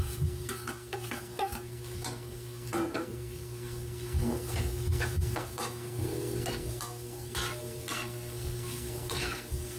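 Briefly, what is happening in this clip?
Metal spatula scraping and clinking irregularly against an aluminium wok as egg, carrot and ham are stir-fried, with a light sizzle of frying underneath and a steady low hum.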